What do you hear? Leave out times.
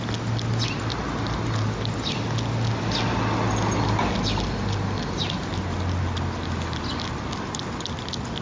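A cat eating soft wet food.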